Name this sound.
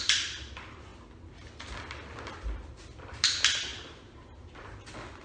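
clicker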